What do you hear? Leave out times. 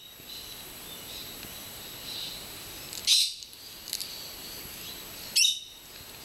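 Rainbow lorikeets calling.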